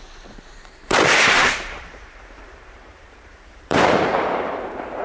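Fin-stabilised firework rocket (Rocket Strike): about a second in, a loud launch bang and the rush of its motor, lasting about half a second. Near the end comes the burst, a sharp bang that rings out and fades slowly.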